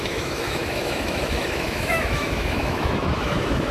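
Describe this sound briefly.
Road traffic passing close by: car and truck engines and tyres swell and fade as vehicles go past.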